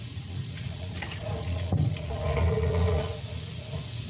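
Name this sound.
kitchen tap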